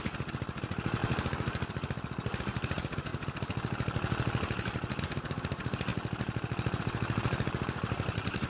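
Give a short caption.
Ride-on lawnmower engine running hard and steadily while the mower strains against a rope to pull out a tobacco plant.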